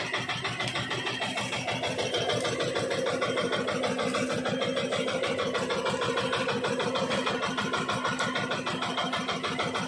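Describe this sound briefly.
Outrigger fishing boat's (bangka) motor running steadily with a rapid, even beat.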